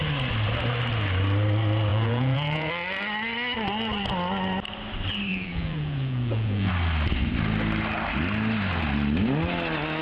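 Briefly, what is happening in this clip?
Rally car engines at full throttle, the pitch climbing and dropping again and again through gear changes and lifts off the throttle. The engine sound stays loud throughout.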